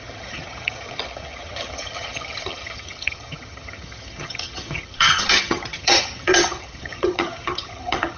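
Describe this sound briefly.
A milk and rice-flour mix is poured into a pressure pan of cooked bottle gourd.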